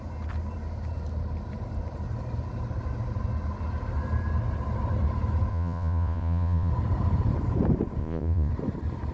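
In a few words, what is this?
freight train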